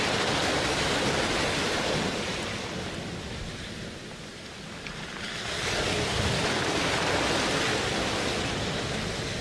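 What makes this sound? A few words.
ocean waves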